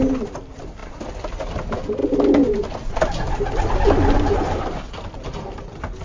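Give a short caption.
Racing pigeons cooing in their loft.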